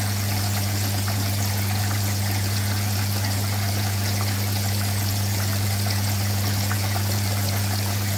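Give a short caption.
Aquarium pump running: a steady low hum with faint trickling water from the tank.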